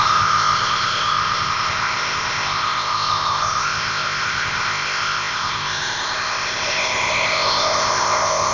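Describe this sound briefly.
Random orbital sander on a robotic arm sanding a raised-panel door.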